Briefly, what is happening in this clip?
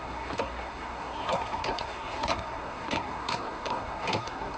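Irregularly spaced sharp clicks and light knocks of a small hand tool and metal fittings on a Makita MLS100N compound miter saw as it is being assembled.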